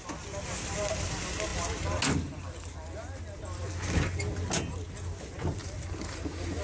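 Open-air car market background: a steady low rumble with faint distant voices. Two sharp clicks come about two seconds in and again about two and a half seconds later.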